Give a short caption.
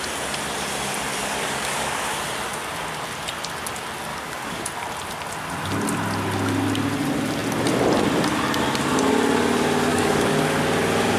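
Steady rain falling.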